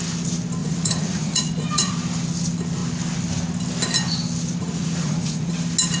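Hands kneading a boiled chicken and potato mixture in a glass bowl, with several light clinks as fingers and a ring knock the glass, over a steady low hum.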